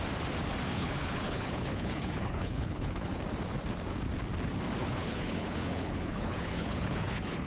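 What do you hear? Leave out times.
Onboard go-kart sound: the kart's engine running on track, largely buried under wind rushing over the camera's microphone.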